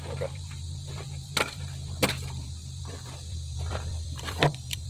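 Three short wooden knocks, the loudest a little past two seconds in, as a wooden board is worked off a newly fitted alternator. Under them run a steady low hum and a high insect drone.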